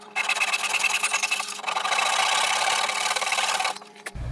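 A flat metal hand tool worked rapidly back and forth across wood, trimming the overhanging end of a plywood boat-hull strip flush. The rasping runs without a break and stops about four seconds in.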